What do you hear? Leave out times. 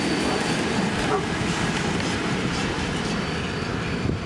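Long freight train of open-top wagons rolling past at close range, wheels clattering over the rail joints in a steady rumble.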